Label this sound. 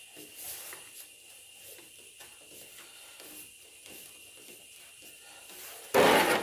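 steel panel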